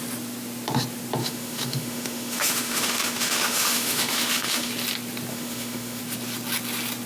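Paper towel crinkling and rustling in the hand as a paintbrush is wiped clean in it, after a couple of light clicks about half a second in. A steady low hum sits underneath.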